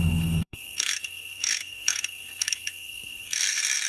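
Crickets chirping steadily, with several short bursts of clicking and rattling from the hand hoist at the top of the lifting tripod as it is worked to lower the giant pumpkin into the truck bed. The longest burst comes about three and a half seconds in. In the first moment a pickup truck's engine idles, then cuts off abruptly.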